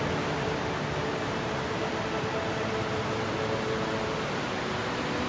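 Steady rush of a wide waterfall spilling over a mossy cliff into a rocky river, a loud, even roar of falling and tumbling water.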